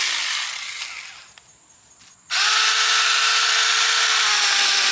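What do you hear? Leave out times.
Cordless mini chainsaws cutting a branch.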